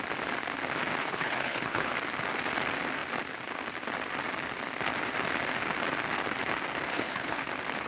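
Heavy rain pouring down steadily, a dense hiss of countless drops: the downpour has just picked up.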